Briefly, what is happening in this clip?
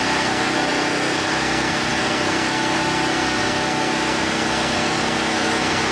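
An engine running steadily at idle.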